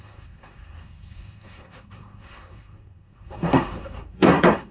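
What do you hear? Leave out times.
A few light clicks of handling over a steady low hum.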